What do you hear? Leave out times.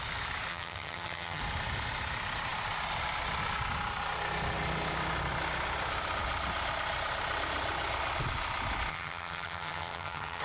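Isuzu NPR HD box truck engine idling steadily with the cab tilted forward and the engine uncovered.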